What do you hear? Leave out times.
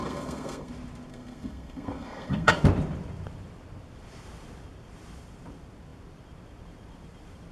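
Metal mixing bowl of batter clattering and knocking as it is handled and set into a small toaster oven, with metal-on-metal clanks from the oven rack and door.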